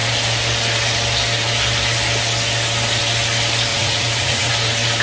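Steak frying in butter in a pan, a steady sizzle, over a steady low hum.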